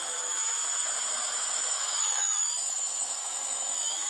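Gaui 330X-S quadcopter's four electric motors and propellers whirring as it lifts off and hovers low, with a steady high whine. The pitch swells and shifts about halfway through as the motors change speed.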